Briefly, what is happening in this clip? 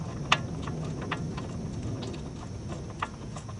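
Irregular light metallic clicks and taps as a car's front brake caliper, pads and hub hardware are handled by hand.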